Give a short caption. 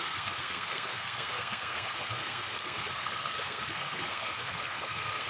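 Floodwater running steadily, an even rushing hiss of flowing water, with a faint steady high tone over it.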